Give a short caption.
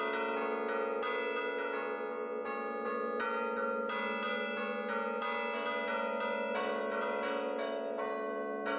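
Church bells played from a keyboard, heard up close inside the bell chamber.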